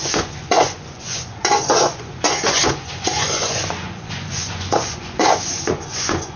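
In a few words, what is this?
spatula stirring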